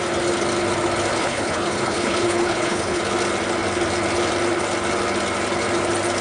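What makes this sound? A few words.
lathe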